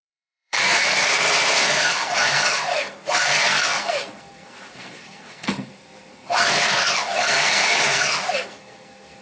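Sewing machine stitching in three runs of one to three seconds each, starting suddenly about half a second in, its motor whine rising and falling in pitch as it speeds up and slows down. A single sharp click comes in the pause before the last run.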